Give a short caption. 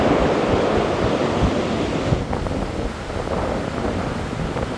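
Rough storm surf breaking and churning, with strong gale-force wind buffeting the microphone.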